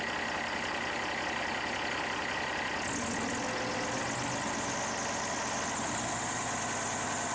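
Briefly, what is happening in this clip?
Cummins ISX diesel truck engine idling.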